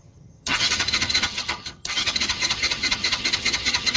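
Bajaj Pulsar NS200's electric starter cranking the single-cylinder engine with a compression gauge screwed into the spark-plug hole: a fast rhythmic chatter in two runs, with a brief break about two seconds in. This is a dry compression test, the gauge climbing to about 7.5 kg/cm², which is about right for the engine.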